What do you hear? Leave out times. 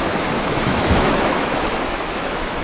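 Ocean surf washing over rocks.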